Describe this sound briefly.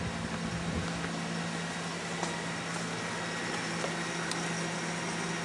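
Steady hum of an ACE KISS 104 selective solder machine running idle, its solder pot at temperature and solder fountain running, with one low steady tone throughout.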